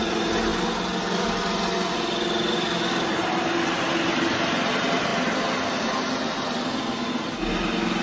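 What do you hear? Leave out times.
iRobot Roomba i7+ robot vacuum running on a hard floor: a steady whir of its suction motor and brushes, shifting in tone a few times as it drives.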